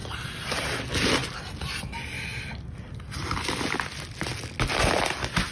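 A yellow padded mailer envelope being handled, crinkling and rustling as it is pressed, lifted and turned over. There is a brief crinkle about half a second in and a run of sharp crackles in the second half.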